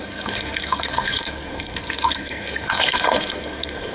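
Hands splashing in a shallow tide pool, with water trickling and dripping off scallop shells as they are lifted out. There are many small splashes and a sharper one about three seconds in.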